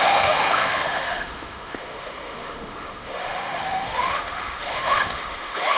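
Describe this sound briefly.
Electric 1/8-scale RC truggy (Team Associated RC8T-e) driving on sand and dirt, its brushless motor whining up and down in pitch through several bursts of acceleration, with the tyres churning the sand.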